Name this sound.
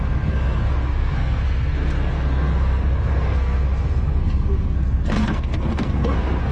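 boat engine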